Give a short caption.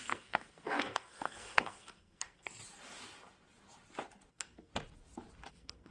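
Baking parchment rustling and crinkling as chocolate cake rounds are moved from a sheet pan onto a wire cooling rack, with light clicks and taps of the pan and rack.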